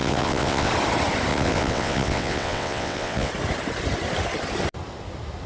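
Small waves breaking and washing up a sandy beach: a steady hiss of surf, with wind rumbling on the microphone. The sound drops off abruptly about four and a half seconds in and goes on more quietly.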